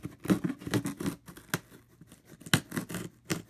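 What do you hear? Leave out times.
Hands scraping, scratching and rubbing on a cardboard shipping box and its packing tape, in three bouts of rapid scratchy strokes with quieter pauses between, the last bout long.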